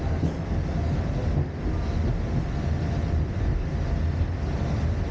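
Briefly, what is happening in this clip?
Steady low rumble of the fifth-generation Peak Tram car running down its cable-hauled funicular track, heard from inside the cabin.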